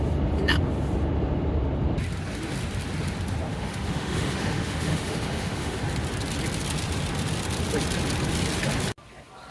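A van driving on a highway, heard from inside the cab. A low engine and road rumble gives way after about two seconds to a steady hiss of tyre and wind noise. Near the end the sound cuts off suddenly to a much quieter background.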